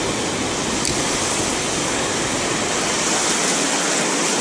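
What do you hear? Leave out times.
Ocean surf breaking and washing up the beach: a steady rush of waves, which are running about three and a half feet and fairly calm.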